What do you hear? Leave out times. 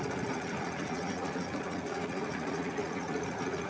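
Diesel injector test bench running steadily, its pump motor driving the Polo common-rail injectors as they fire in a rapid, even mechanical clatter, with a steady hum under it. This is a delivery and back-leakage test of the injectors.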